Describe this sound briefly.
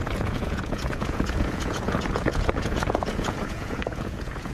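Mountain bike riding down a rough forest singletrack: tyres crunching over dirt, dry leaves and stones, with many quick clicks and knocks as the bike rattles over the bumps, over a steady low rumble of wind on the microphone.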